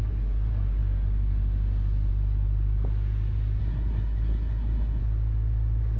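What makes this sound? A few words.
car engine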